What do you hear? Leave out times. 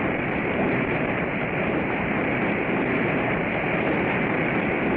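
Steady rushing of river rapids: an even, unbroken noise of white water.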